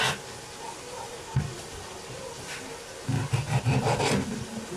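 Small knife sawing through tomatoes on a chopping board: short bouts of rubbing, scraping cuts with soft thuds of the blade meeting the board, and one sharp tap about one and a half seconds in.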